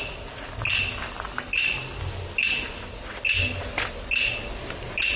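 A faint, short, sharp beep or chirp repeating evenly, a little more than once a second.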